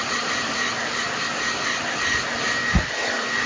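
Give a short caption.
Hair dryer running steadily, a rushing blow of air with a thin high whine.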